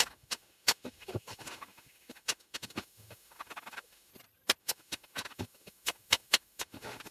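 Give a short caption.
Battery-powered staple gun firing small brads into glued, mitred black particleboard, tacking the shelf box together while the glue sets.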